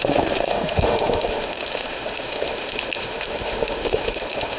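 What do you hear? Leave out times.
Underwater sound picked up by a GoPro in its housing: muffled water washing and gurgling against the camera, with scattered sharp clicks.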